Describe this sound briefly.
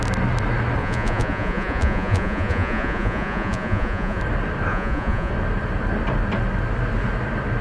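Steady low rumble and hiss inside a moving gondola cable-car cabin as it runs along the line, with a faint steady whine and a few light ticks.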